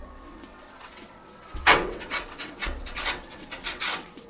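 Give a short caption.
Knife sawing through a cooked beef steak on a ceramic plate.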